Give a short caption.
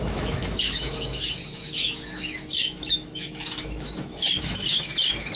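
A flock of budgerigars chirping and chattering in a flight cage, with wings fluttering as the birds scatter from a hand reaching in to catch them.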